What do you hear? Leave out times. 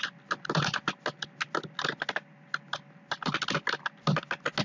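Typing on a computer keyboard.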